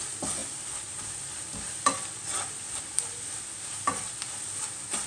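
Onions and ground spices sizzling in oil in a non-stick kadai, stirred with a wooden spatula that scrapes and knocks against the pan every second or so. The spice powders are being fried in with the onions.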